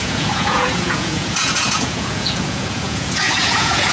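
Water being scooped with a plastic bowl from an earthenware jar, with a short splash about one and a half seconds in, then poured from the bowl into a metal cooking pot near the end.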